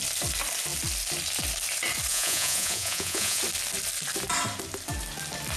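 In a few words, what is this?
frying onion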